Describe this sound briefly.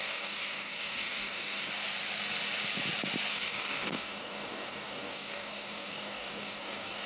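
2200KV brushless outrunner motor spinning its propeller at steady speed: a constant high whine over a low hum.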